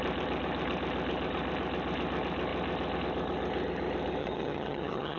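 Dodge 318 (5.2 L) V8 idling during its cold-start warm-up, heard right at the tailpipe: a loud, steady exhaust note with an even, rapid pulse.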